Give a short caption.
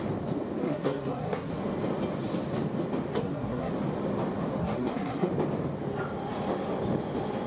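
Inside a JR East Joban Line passenger train running at speed: a steady rumble of wheels on the rails, with a few short clicks.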